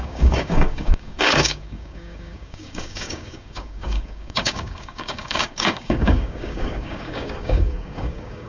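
Irregular knocks, clicks and thumps: a sharp bang about one and a half seconds in, two more around four and a half and five and a half seconds in, and low thumps after them.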